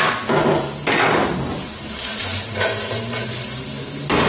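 Zucchini noodles sizzling in a sauté pan, with a utensil stirring and scraping through them in several short strokes.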